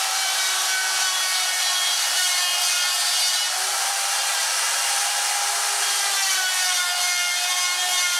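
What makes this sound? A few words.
router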